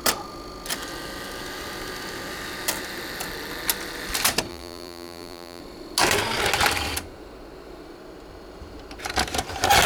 Sound effects > Other mechanisms, engines, machines
U-Matic recorder insert & eject
Sound of a Sony BVU-950P accepting, threading, unthreading and finally ejecting a U-Matic SP video cassette. The sound features inserting the cassette in, the VTR then accepting the cassette and threading it. Shortly after the eject button is pressed, the VTR begins unthreading the tape and ejecting the cassette, then the cassette being taken out of the compartment. Recorded with the Zoom H1n.
broadcast, cassette, eject, insert, lace, machine, machinery, mechanical, motor, player, recorder, sony, SP, tape, thread, threading, U-Matic, unlace, unthread, VCR, vhs, VTR